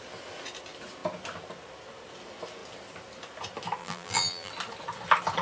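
Scattered light clicks, taps and knocks of a Hoover Senior upright vacuum cleaner's motor and casing being handled during a motor strip-down, with a brief metallic ring about four seconds in and a quick run of sharper knocks near the end.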